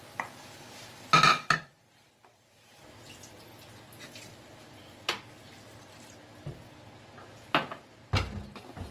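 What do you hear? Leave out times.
Chicken mince and tomatoes sizzling in a frying pan on a gas burner, with scattered knocks and clinks of a plastic spatula, a plate and a glass lid against the pan.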